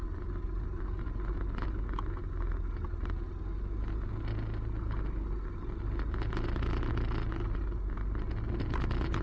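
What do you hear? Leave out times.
ATV (four-wheeler) engine running steadily under way on a rough dirt trail, close to the microphone.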